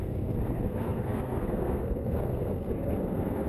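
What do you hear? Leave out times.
Wind buffeting the camera's microphone: a steady, loud rumbling hiss.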